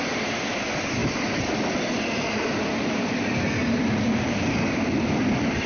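CSX intermodal freight train's container and trailer cars rolling past close by: a loud, steady noise of steel wheels running on the rails.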